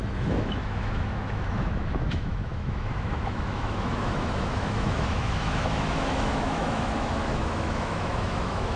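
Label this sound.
wind and traffic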